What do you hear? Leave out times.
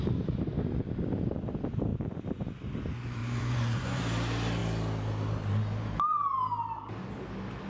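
Motorcycle escort engines passing along a road, with a police siren sounding over the traffic noise.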